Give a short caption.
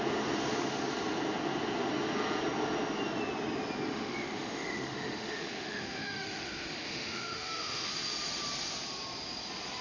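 DCZ70 oscillating-knife flatbed cutting machine running: a steady rushing hum.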